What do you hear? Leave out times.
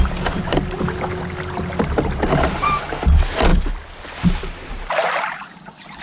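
A kayak moving over choppy lake water with a steady low rumble, broken by a few sharp knocks against the boat.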